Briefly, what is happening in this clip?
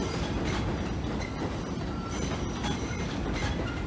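An R160 subway train rolling past on curved elevated track through switches, its wheels squealing in many short high-pitched tones over a steady rumble, with clattering over the rail joints.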